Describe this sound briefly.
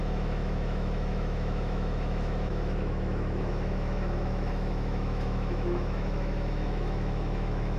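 John Deere 1025R compact tractor's three-cylinder diesel engine running at a steady speed, with no revving.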